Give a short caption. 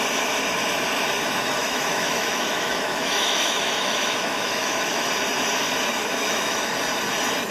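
Gas torch flame blowing steadily into a crucible, melting sterling silver scrap.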